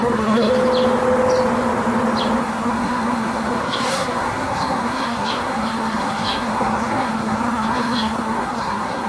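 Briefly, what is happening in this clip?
A steady machine hum holding two low tones.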